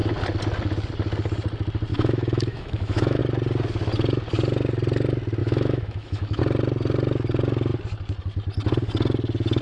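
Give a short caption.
ATV (quad bike) engine revving up from pull-away.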